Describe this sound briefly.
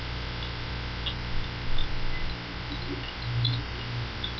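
Small scattered clicks of a computer mouse being handled, over a steady electrical hum.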